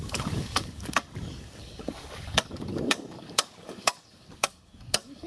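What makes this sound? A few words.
wood striking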